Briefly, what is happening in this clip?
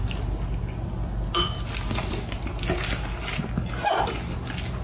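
A utensil clinking and scraping against a bowl of saucy ramen noodles as they are picked up and eaten, in a few short, separate sounds.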